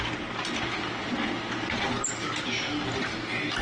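A toy car being pushed across a tabletop: faint rolling of its wheels with scattered small clicks and knocks, the sharpest about two seconds in.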